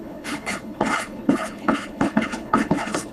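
Pencil writing and drawing on graph paper: about a dozen short, scratchy strokes in an uneven rhythm, starting about half a second in and stopping just before the end.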